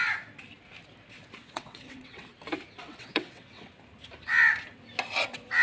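A crow cawing, once near the start and several times toward the end, with a few light clinks of a serving spoon against the pot and plate in between.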